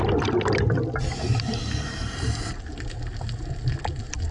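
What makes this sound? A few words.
underwater water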